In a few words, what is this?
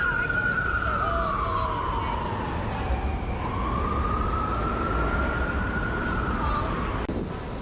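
siren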